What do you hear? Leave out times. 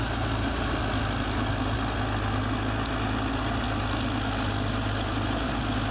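Engine of a small crawler tractor running steadily under load as it drives across the field working a front-mounted rotary tiller.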